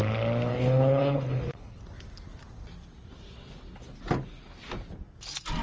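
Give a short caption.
Car engine revving: its pitch dips.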